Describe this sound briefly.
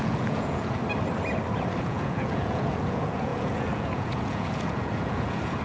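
Steady low outdoor rumble picked up by a camcorder microphone, with faint distant voices now and then.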